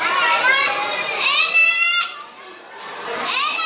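Young children calling out and talking over one another, their voices high-pitched, with one long held high call about one and a half seconds in.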